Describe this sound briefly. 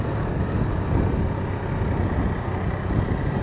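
Motorcycle engine running steadily while riding at moderate speed, with a constant low hum and road and wind noise.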